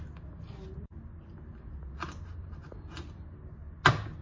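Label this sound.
cooking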